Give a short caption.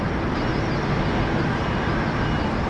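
Steady low roar of an Airbus A380's four turbofan engines on final approach, even throughout with no change in pitch.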